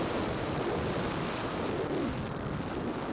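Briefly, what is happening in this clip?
Wind rushing over a small foam plane's onboard camera microphone, with its electric motor and propeller running.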